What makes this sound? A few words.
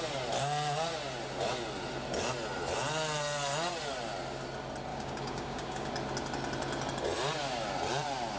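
chainsaw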